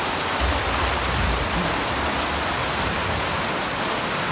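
Splashing and churning water from swimmers stroking through a pool, a steady hiss with no separate splashes standing out.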